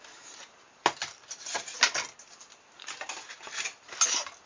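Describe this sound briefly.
Craft knife cutting thin polystyrene foam along a steel ruler.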